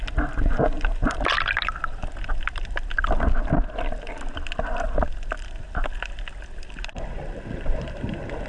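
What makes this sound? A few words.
water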